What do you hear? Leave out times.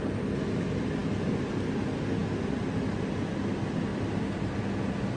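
A steady, even mechanical hum with a low drone and a hiss over it, unchanging throughout.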